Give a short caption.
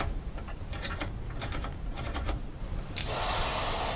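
Aerosol electrical lubricant sprayed in several short hissing bursts into a 1941 Fisk Radiola's multi-gang rotary wave-band switch. The switch clicks over and over through its positions as it is worked backwards and forwards to clean its contacts.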